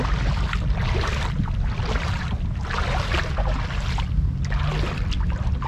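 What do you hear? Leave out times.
Wind buffeting the microphone: an uneven low rumble with repeated short bursts of hiss.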